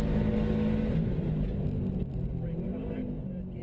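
Engine and road noise heard from inside the cabin of a Subaru WRX STI, a steady hum that fades out gradually.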